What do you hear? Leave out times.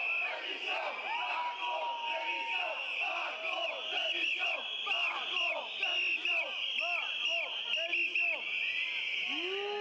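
A large crowd of protesters shouting and chanting, many voices overlapping, over a steady shrill high tone.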